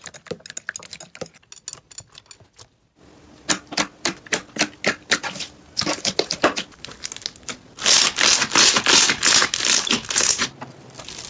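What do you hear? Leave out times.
Hands pressing and squishing slime, a run of sticky crackles and pops.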